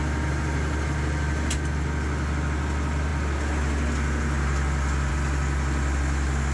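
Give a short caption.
Allis-Chalmers 190 XT Series 3 tractor's turbocharged six-cylinder diesel running steadily as the tractor drives along a gravel road, heard from inside the cab.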